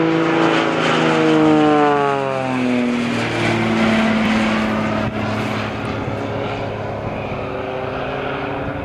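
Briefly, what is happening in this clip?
Propeller engines of Extra 300 aerobatic aircraft droning in display flight.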